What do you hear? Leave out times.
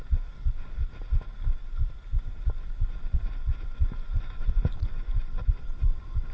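Mountain bike ridden over a rough dirt trail, heard through a handlebar-mounted camera.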